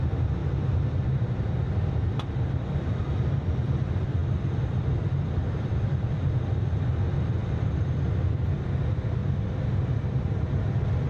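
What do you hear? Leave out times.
Airbus A320 cockpit noise on final approach: a steady, loud low rumble of airflow and engines that does not change.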